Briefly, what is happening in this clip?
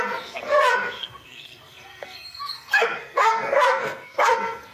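A dog barking angrily in fast runs of several barks, with brief pauses between the runs.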